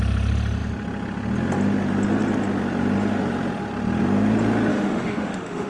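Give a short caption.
A four-wheel drive's engine being worked on a hard off-road track.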